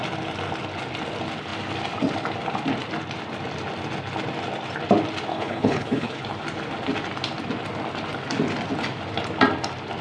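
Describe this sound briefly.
Thick mango pulp and milk mixture bubbling and spluttering in a steel pot as it cooks down. There is a steady hiss.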